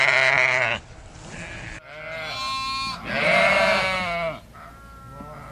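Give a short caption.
A flock of sheep bleating over and over, one call after another at different pitches.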